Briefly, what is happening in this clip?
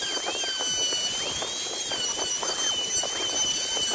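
Compact electric trim router running with a steady high whine, the pitch sagging briefly each time the bit loads up, over the scratchy rasp of the bit cutting recesses into a wooden block.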